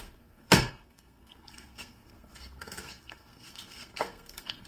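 Kitchen knife cutting raw chicken on a wooden cutting board: one sharp knock of the blade on the board near the start, then a few lighter knocks and taps.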